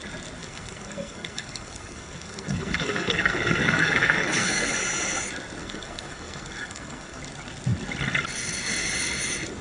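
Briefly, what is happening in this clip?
Scuba regulator breathing underwater.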